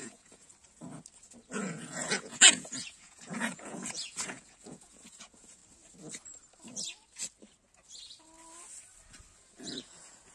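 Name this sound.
puppy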